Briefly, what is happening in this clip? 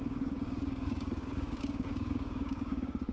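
Dirt bike engine running at idle with an even, fast pulsing beat.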